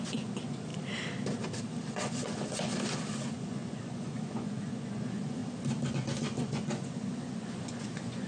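Scratching and tapping on a cardboard box, in short clusters of quick scratches, the busiest run about six seconds in, over a low steady hum.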